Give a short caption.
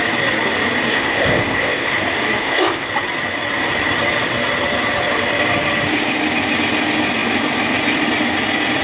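Metal-turning lathe running steadily as its cutting tool turns a disc-brake part.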